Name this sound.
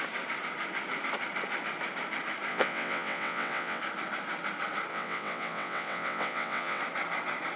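steam locomotive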